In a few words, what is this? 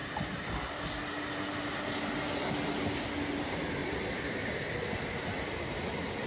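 train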